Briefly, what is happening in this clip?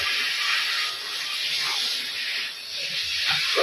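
Water spraying steadily from a handheld shower into a bathtub as hair is rinsed under it, with scattered small knocks.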